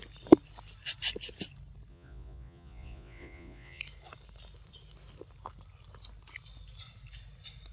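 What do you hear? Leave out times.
Macaques chewing and smacking on soft mango close up.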